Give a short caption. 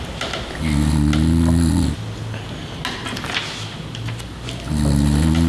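A person snoring.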